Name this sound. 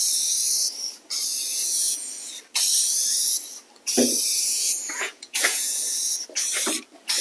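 spray can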